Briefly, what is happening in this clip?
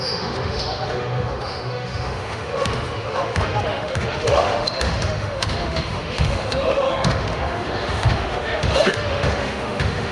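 Basketballs bouncing on a wooden gym floor during a game, many separate thuds, with players' voices in the hall.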